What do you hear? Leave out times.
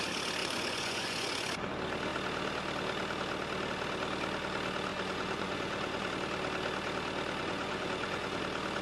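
Backhoe loader's engine idling steadily.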